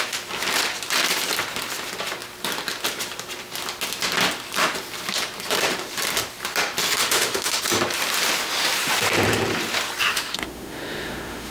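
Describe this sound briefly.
Thin clear plastic drop-cloth sheeting crinkling and rustling in irregular bursts as it is handled and wrapped around a PVC frame.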